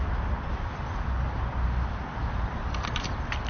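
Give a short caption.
Steady low outdoor background rumble.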